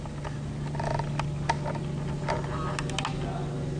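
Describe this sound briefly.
Scattered small clicks and taps over a low steady hum.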